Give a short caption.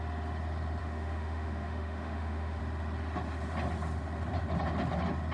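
John Deere 329E compact track loader's diesel engine running steadily.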